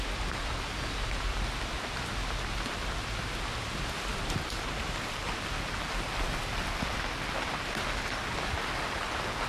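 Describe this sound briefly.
Steady rain falling on leaves and the path, an even hiss, with a few sharp ticks of drops landing close by.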